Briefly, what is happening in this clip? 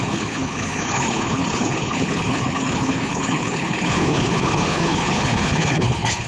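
JCB 3DX backhoe loader's four-cylinder diesel engine running under load, its sound swelling several times as the machine works the backhoe arm and drives over loose soil. A few sharp knocks stand out.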